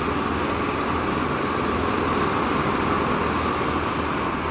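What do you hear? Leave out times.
Several go-kart engines running flat out as the karts lap the track: a steady, high engine whine that wavers slightly in pitch.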